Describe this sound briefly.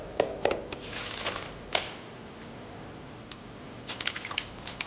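A sheet of paper being written on and handled. A few sharp taps and clicks come first.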